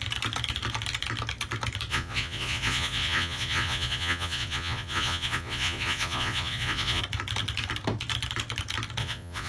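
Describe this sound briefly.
Continuous typing on a Mech27 mechanical keyboard fitted with Zandas tactile switches (Zealio stems in Panda housings) and GMK Blue Alert keycaps: a dense stream of keystroke clacks.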